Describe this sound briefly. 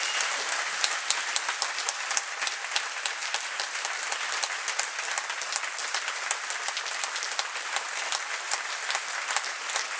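Opera-house audience applauding after the orchestral finale ends: a dense, steady patter of many hands clapping.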